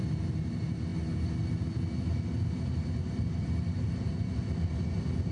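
Airbus A320 flight simulator's engine and runway sound at take-off thrust during the take-off roll: a steady, loud low rumble with a faint high, steady jet whine above it.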